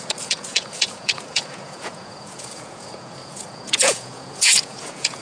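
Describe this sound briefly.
Insects, crickets by their sound, keeping up a steady high drone.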